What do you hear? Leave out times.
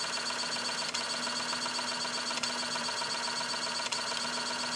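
Epson EcoTank ET-3760 inkjet printer running a print job: a steady mechanical whir with a fine rapid pulse.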